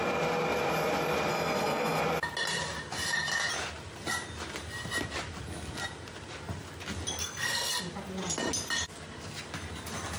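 Metal lathe running with a loud, steady machine noise that cuts off abruptly about two and a half seconds in. After that come quieter, scattered metallic clinks and knocks.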